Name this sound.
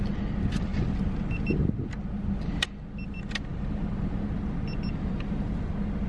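car seat base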